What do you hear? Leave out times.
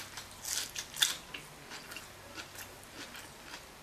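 A person biting and chewing fried lumpiang shanghai (spring rolls) close to the microphone.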